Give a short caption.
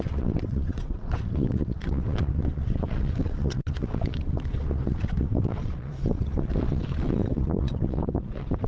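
Wind blowing hard across the microphone, a continuous low buffeting with many short gusts. Under it is choppy sea water around a small inflatable boat.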